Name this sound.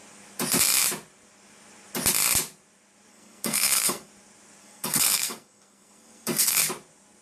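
welder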